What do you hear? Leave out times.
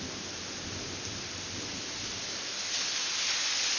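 Heavy thunderstorm rain pouring down steadily.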